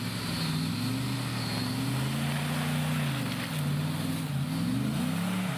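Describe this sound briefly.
Jeep Grand Cherokee's 4.7-litre V8 revving in repeated surges under load in deep mud, its pitch rising and falling over and over.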